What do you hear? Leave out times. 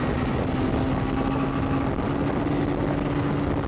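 Small airplane's engine and propeller heard from inside the cabin while taxiing across snow after landing, running steadily over heavy wind and propeller noise.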